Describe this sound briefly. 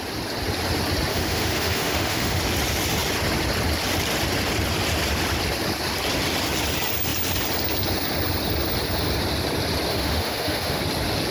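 Heavy rain pouring onto a wet city street, a steady rushing hiss.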